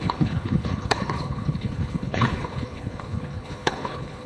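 Tennis rally on a clay court: racket strikes on the ball about every second and a quarter, four in all, the first the loudest.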